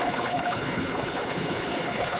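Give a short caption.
Hydraulic forging press running with a steady hum and whine while its dies squeeze a red-hot 52100 steel bar.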